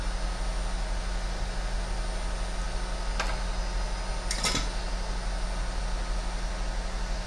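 Steady electric hum and fan-like hiss from soldering-bench equipment while solder work goes on under the microscope, with two faint clicks about three and four and a half seconds in.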